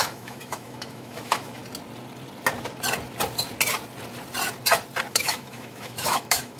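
Long metal spoon stirring chunks of pork and pork stomach in a large metal cooking pot, clinking and scraping against the pot's side and bottom in irregular knocks.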